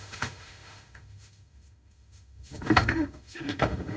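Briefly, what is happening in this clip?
Metal tools and gearbox parts clinking and knocking as they are handled and set down.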